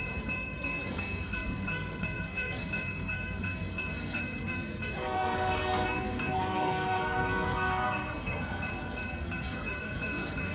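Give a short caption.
Loaded tank cars of a freight train rolling past, wheels clicking over the rail joints in a steady rhythm, with a steady high squeal from the wheels.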